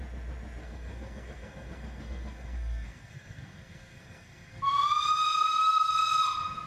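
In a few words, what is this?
steam whistle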